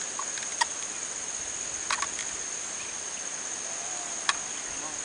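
Insects in a steady high-pitched drone, with a few short, sharp chirps. The loudest chirps come just under a second in and about four and a half seconds in, with a quick pair near two seconds.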